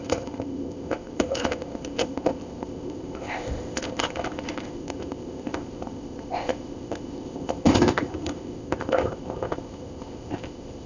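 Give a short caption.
Irregular small metallic clicks and taps of brass pipe fittings being threaded into a gas timer valve held in a bench vise and snugged with a wrench.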